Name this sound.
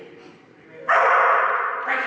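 dog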